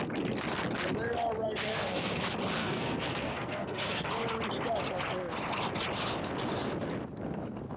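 Strong, gusty wind blowing over the microphone, a dense rushing noise that flickers with the gusts and never lets up.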